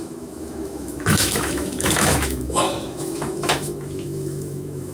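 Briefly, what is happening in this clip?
A few knocks and thuds from a wooden stool and a bar of hanging water-filled bottles shifting as someone squats with them as a weight.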